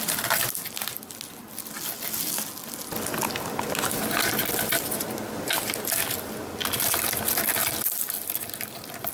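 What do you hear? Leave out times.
Irregular scratching and clicking as a Hercules beetle and a giraffe stag beetle grapple, their clawed legs scrabbling and gripping on a textured mat. It comes in busy flurries with a few quieter pauses.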